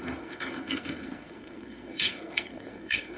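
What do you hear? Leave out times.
Knife and fork cutting a fried potato pancake on a glass plate: faint scraping.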